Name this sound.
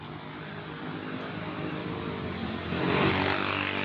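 motor vehicle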